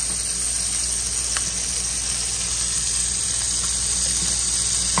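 Pieces of barrel fish sizzling steadily as they fry in hot grease in a pan. A couple of faint clicks come from a wooden spatula stirring a pot.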